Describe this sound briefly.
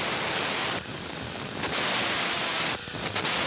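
Electric angle grinder with a cutting disc spinning up with a steady high whine and cutting a copper rod in several grinding passes.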